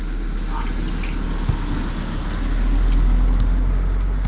文林國中文隆分部, Tongluo Township - Small village
Outside the school, traffic sound, play basketball, Small village, Binaural recordings, Sony PCM D100+ Soundman OKM II
Miaoli County, Tongluo Township, 24 September 2017, 15:20